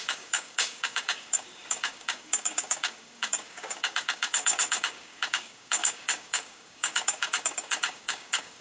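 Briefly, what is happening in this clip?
Novelty toy alarm clock with two caveman-kid figures drumming.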